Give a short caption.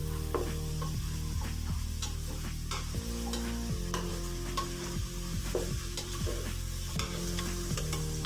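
Chicken sautéing in an aluminium pot: a spoon stirring and scraping, knocking against the pot many times, over steady sizzling.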